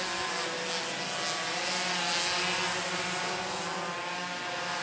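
A pack of racing minimoto pocket bikes, small two-stroke engines, buzzing at high revs as they lap the circuit. The sound swells a couple of seconds in as the bikes pass closer, then eases back.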